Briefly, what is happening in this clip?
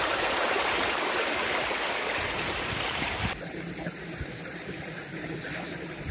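A shallow, rocky hill stream rushing over stones in a steady rush of water.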